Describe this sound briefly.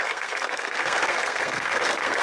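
An audience applauding.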